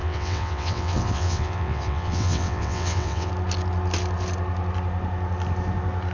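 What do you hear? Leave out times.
Diesel engines of an approaching CSX freight train's locomotives, an EMD SD70MAC leading a GE ET44AC, make a low steady drone that grows gradually louder.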